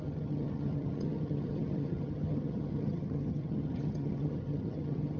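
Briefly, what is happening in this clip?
Steady cabin noise inside an Airbus A320-232 near the wing: its IAE V2500 engines running at an even pitch over a deep rush of air, with a constant hum-tone on top.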